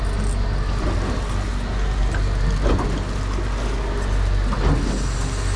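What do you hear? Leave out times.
Boat motor running steadily as a low drone.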